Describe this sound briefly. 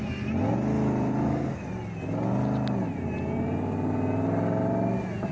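Off-road 4x4's engine revving hard under load as the vehicle claws through a deep mud pit. The revs rise and fall several times.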